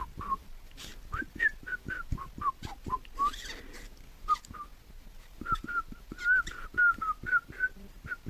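A person whistling by mouth: a run of short, quick notes that rise and fall in pitch, with soft clicks between them.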